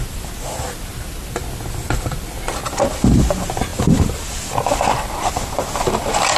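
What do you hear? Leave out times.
Cardboard gift box being opened and its paper leaflet handled: scattered rustles, scrapes and light knocks.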